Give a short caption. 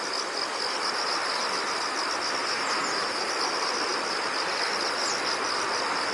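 Insects chirping in a steady, high-pitched pulsing trill over a soft, even background rush.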